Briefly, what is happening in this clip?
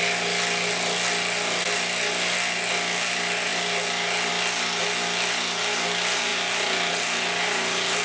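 DeWalt 12V impact driver hammering without a break as it drives a lag bolt in, a steady run lasting the whole stretch.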